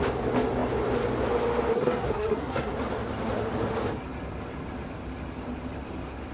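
H0-scale model train running on the layout: a steady electric motor hum with a few light clicks from the wheels and track. The hum drops away about four seconds in, and a few sharper clicks come near the end.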